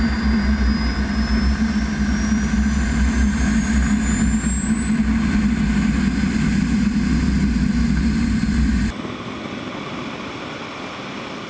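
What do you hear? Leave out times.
Jet turbine engine running at high power: a steady roar with a high whine that climbs in pitch, blasting hot exhaust straight down onto a laptop.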